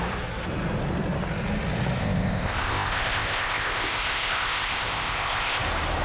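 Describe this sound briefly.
Off-road vehicle driving, its engine droning steadily under a broad rush of road and tyre noise.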